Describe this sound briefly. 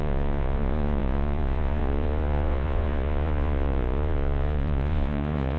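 FPV quadcopter's onboard audio: a loud, steady buzzing drone with a strong low hum that hardly changes pitch.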